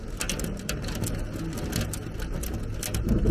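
Storm rain and hail striking roofs and nearby surfaces: scattered sharp ticks over a steady low rumble, which swells louder about three seconds in.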